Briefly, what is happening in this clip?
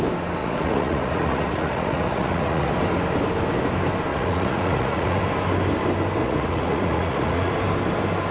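KiHa 200 series diesel railcar running, heard from the cab: a steady low engine drone under the rumble and clicking of wheels on the rails.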